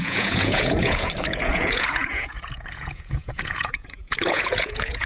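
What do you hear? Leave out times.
Water splashing and churning close around a GoPro in its waterproof housing as a swimmer plunges into a lake and thrashes at the surface.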